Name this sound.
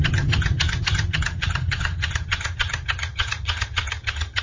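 clicking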